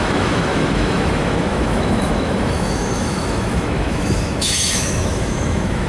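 Indian Railways passenger express running on the rails with a steady rumble. Thin high-pitched wheel squeals come in from about one and a half seconds in, and there is a short, loud hiss about four and a half seconds in.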